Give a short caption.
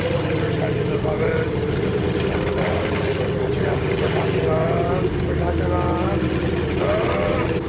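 Tracked snowcoach's engine running steadily as it drives through blowing snow, under a haze of wind noise, with voices over it now and then.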